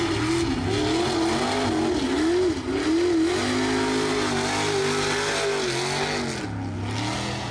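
Mega mud truck engine revving hard, its pitch surging up and down again and again as the throttle is worked, loud throughout.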